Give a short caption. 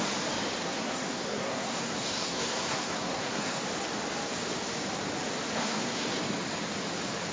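Bottle shrink-wrap packing line machinery running in a water bottling plant: a steady, dense, loud hiss with no clear rhythm.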